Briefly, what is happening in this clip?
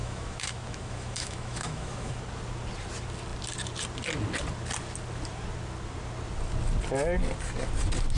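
Fillet knife working along a blackfin tuna's backbone and through the pin bones: scattered short clicks and scrapes over a steady low hum.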